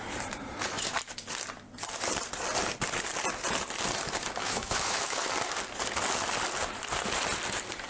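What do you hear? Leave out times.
Brown packing paper crinkling and crackling continuously as a long, narrow paper-wrapped item is unwrapped by hand.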